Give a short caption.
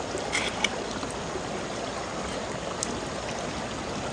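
Steady rush of flowing stream water, with scattered sharp clicks from shells being handled and opened.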